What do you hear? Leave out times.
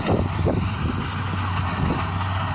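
Kubota DC-60 rice combine harvester running as it cuts and threshes rice: a steady diesel engine hum under the rattle of the threshing machinery.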